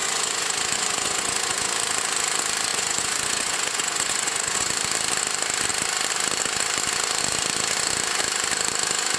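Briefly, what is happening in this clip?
Astro Onyx pneumatic palm impact wrench hammering continuously on a torque dyno, a steady rapid rattle of impact blows held at 150 psi line pressure for a sustained run.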